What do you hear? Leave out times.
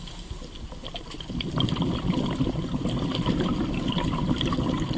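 Scuba diver breathing through a regulator underwater.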